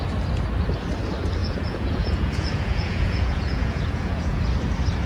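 Seaside outdoor ambience: a steady, fluttering low rumble of wind on the phone's microphone under a soft hiss, with faint, short, high chirps of small birds scattered through it.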